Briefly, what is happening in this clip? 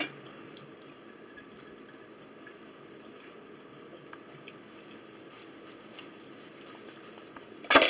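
Close-miked eating sounds: faint wet chewing and mouth clicks.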